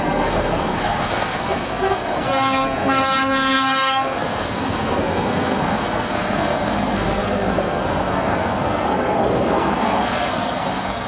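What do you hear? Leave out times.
Heavy trucks, Volvo FH and Scania tractor units among them, drive past on a wet road.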